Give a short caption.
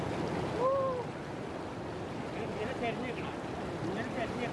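River water rushing and churning over rocks around people sitting in the current, a steady splashing roar.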